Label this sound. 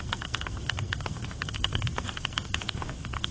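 keyboard typing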